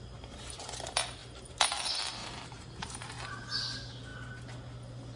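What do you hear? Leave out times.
Dry kibble clinking and rattling against a stainless-steel pet bowl as a kitten eats from it.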